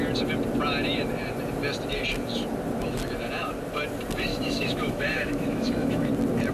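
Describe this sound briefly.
Steady road and engine rumble inside a moving car's cabin, with a talk radio programme playing faintly over it.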